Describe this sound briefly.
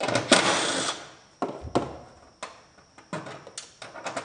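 Wiring harness being unclipped and handled on a bare truck cab floor: scattered light clicks and knocks.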